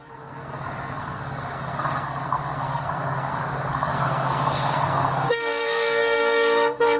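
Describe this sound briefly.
WDG-4D diesel locomotive approaching, its EMD two-stroke engine running with a steady low drone that grows louder as it nears.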